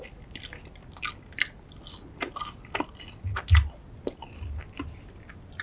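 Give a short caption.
Close-miked chewing and biting of French fries, with many sharp wet mouth clicks and crunches at an irregular pace.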